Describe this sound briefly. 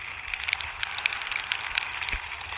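Steady rush of wind and water with frequent irregular low thuds, from a camera riding with a kitesurfer over choppy water. Rain and spray spatter on the camera's housing.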